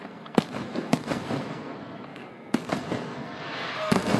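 Aerial fireworks shells bursting: three sharp bangs over the first three seconds, then a quick cluster of bangs near the end.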